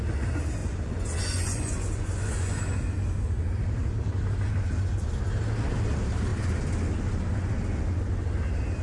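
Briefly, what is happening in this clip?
Empty double-stack intermodal freight cars rolling past on steel rails: a steady heavy rumble with the clatter of wheels on the track.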